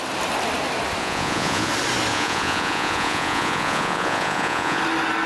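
City road traffic: cars driving past with steady engine and tyre noise, one engine's pitch rising and falling about one and a half seconds in.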